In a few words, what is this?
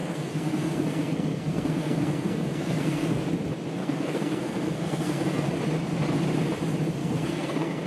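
freight train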